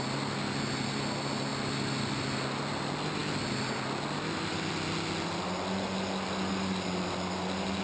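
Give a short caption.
Electric motors and propellers of a small radio-controlled FPV aircraft, heard through its onboard camera, running continuously with a thin high whine. Their pitch rises and falls as the throttle changes, with wind rushing past the microphone.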